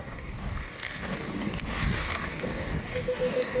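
Wind buffeting the microphone. From about three seconds in, a Minelab Equinox 800 metal detector gives a run of short, evenly spaced beeps at one pitch, about four a second, as the coil sweeps over a buried target.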